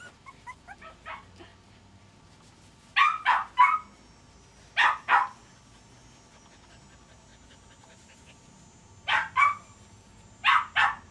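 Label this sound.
dog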